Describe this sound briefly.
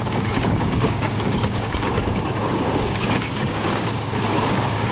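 Plastic pickup bed liner dragged over a gravel and dirt driveway, scraping and grinding steadily as the truck tows it slowly like a sled.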